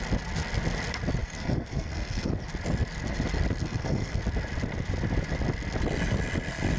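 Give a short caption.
Wind buffeting the microphone of a handlebar-mounted camera on a moving road bike: a steady, gusty rush.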